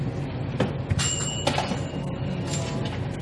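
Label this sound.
room ambience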